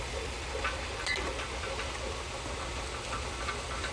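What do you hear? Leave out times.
Metal mechanism on a wooden rail clicking and clanking in sharp, scattered strokes over a steady mechanical hiss.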